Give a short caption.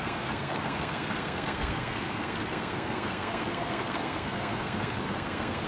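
Heavy rain falling steadily on a flooded street and lawn.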